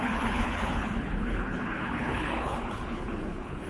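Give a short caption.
City street traffic noise.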